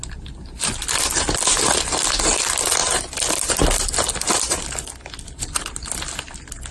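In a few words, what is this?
slime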